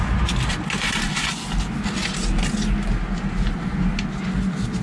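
Rustling and crinkling of a small paper packet from a screen protector kit as it is handled and opened by hand, with a cluster of sharper crackles about a second in, over a low steady hum.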